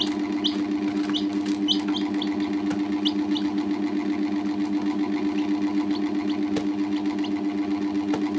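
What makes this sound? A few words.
chick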